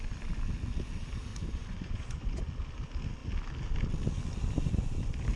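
Mountain bike riding fast over a dirt singletrack: a steady, choppy low rumble of tyres and bike rattling over the rough trail, with wind buffeting the microphone and a few sharp clicks.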